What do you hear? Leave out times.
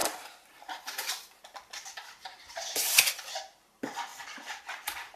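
A cardboard shipping box opened by hand.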